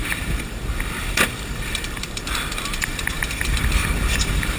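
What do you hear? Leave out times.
Wind and sea noise on a GoPro's microphone.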